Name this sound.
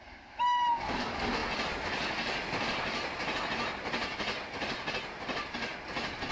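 passenger train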